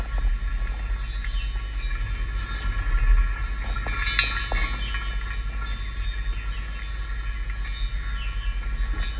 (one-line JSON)
{"title": "in the Forest Garden - rain collection tanks", "date": "2022-02-12 17:44:00", "description": "2 x 1500litre rain water harvesting tanks, one hydrophone in each, house sparrows, vehicles drive past on the lane.\nStereo pair Jez Riley French hydrophones + SoundDevicesMixPre3", "latitude": "52.29", "longitude": "1.16", "altitude": "55", "timezone": "Europe/London"}